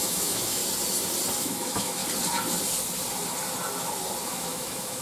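A slotted serving spoon clatters down onto a plate, then a saucepan of seasoned green beans in hot water hisses steadily on the hot stovetop burner as it begins to simmer.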